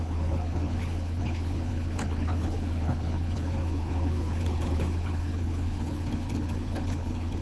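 Steady diesel engine drone of a JCB 3DX Eco backhoe loader working its digging arm, with a few faint knocks. The engine sound gets louder near the end.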